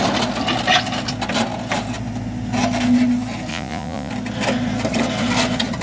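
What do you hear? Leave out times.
HİDROMEK backhoe loader's diesel engine running steadily, its note swelling now and then, with repeated short knocks and clatter over it.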